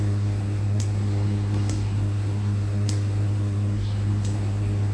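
Computer mouse clicking: five single clicks about a second apart, over a steady low electrical hum.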